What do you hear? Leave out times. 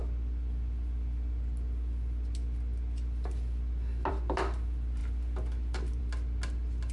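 Kitchen tongs clicking and tapping against a pan and a serving bowl as stir-fried beef and vegetables are picked up and plated.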